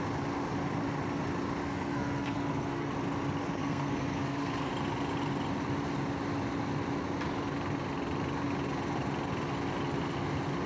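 Steady, loud roar at a blast furnace taphole as molten iron and gas stream out into the runner, with a steady machine hum underneath.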